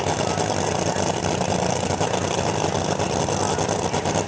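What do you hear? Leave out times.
Supercharged nitro-burning V8 of an AA/FC fuel funny car running loudly and steadily at idle.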